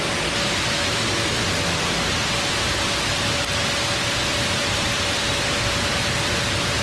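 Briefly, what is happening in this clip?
New Shepard rocket's single BE-3 engine igniting at liftoff, a dense, steady rushing noise that starts suddenly and holds at full strength while the rocket climbs off the pad.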